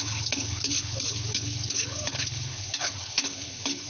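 Minced garlic sizzling in hot oil in a wok, with a metal spoon scraping and clicking against the pan as it is stirred. A low steady hum runs underneath and drops away about three seconds in.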